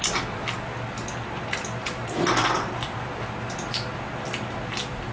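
Close-miked chewing: scattered soft, wet mouth clicks and smacks, with a slightly louder mouthful sound about two seconds in, over a steady low hum.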